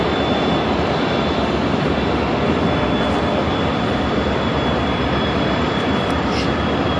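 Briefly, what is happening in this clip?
Approaching diesel-hauled train crossing a steel truss bridge: a steady rumble of locomotives and wheels on the rails, with a thin steady high whine over it.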